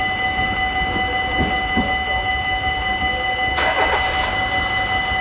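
Level-crossing warning bells ringing steadily at a fixed pitch. About three and a half seconds in, a brief rushing clatter comes as the barrier booms start to rise and the crossing begins to clear.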